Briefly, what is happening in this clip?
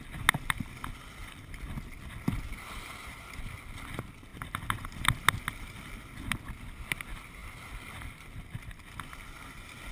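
Skis scraping and hissing over packed snow on a downhill run, with low wind rumble and scattered sharp clicks and knocks, heard through a body-strapped GoPro.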